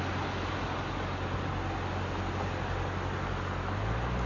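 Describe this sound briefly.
Road traffic on a wet road: a steady hiss of tyres from passing vehicles over a low engine hum.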